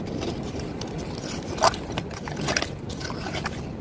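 Stones and shells clicking and scraping as hands dig through the shore for small sea snails, with a few sharp knocks standing out, the loudest about two seconds in, over a steady low rushing background.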